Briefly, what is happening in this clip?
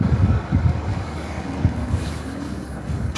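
Wind buffeting the microphone over a low rumble.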